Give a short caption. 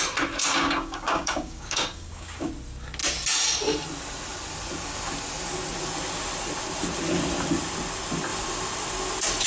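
Serdi 100 cylinder-head machine: sharp metal clicks and clinks as a cutting tool is fitted into its spindle.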